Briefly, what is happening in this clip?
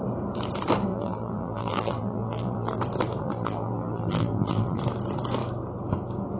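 Clear plastic wrapping being peeled off a CD+DVD package, crinkling with irregular sharp crackles.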